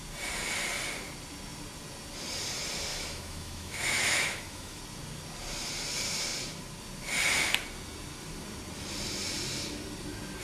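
A man breathing slowly and deeply through his nose, one breath every few seconds, with some breaths shorter and louder than others.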